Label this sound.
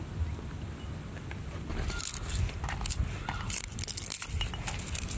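mortar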